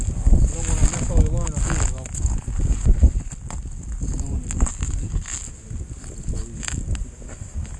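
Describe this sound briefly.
Wind buffeting the microphone in low gusts.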